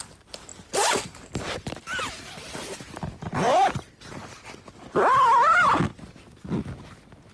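Footsteps and handling rustle with a sharp rasp about a second in. Three short, wavering high-pitched squeals or calls of unknown source come later, the loudest about five seconds in.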